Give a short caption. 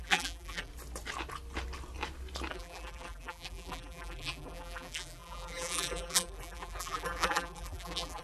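Close-up eating sounds: chewing and biting.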